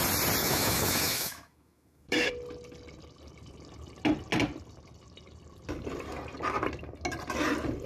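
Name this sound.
pressure cooker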